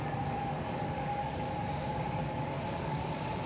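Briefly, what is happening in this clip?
Coupled E5- and E6-series Shinkansen pulling out along the platform. There is a loud, steady rumble of wheels and rushing air, and the traction motors' whine climbs slowly in pitch as the train gathers speed.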